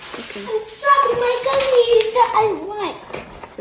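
A child's high voice, drawn out and wavering for a couple of seconds from about a second in, with no clear words. A few faint clicks come just before it.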